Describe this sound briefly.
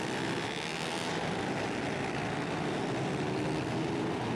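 Several pit bike engines racing together in an indoor arena, their revs rising and falling as the riders go through the turns and back onto the throttle.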